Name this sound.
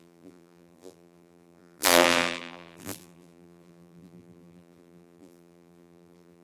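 revolver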